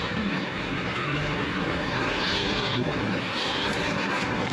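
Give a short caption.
Steady wind rush on the microphone and road noise while riding a Varla Eagle One Pro electric scooter at speed.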